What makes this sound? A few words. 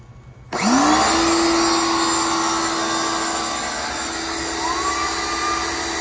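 pressure washer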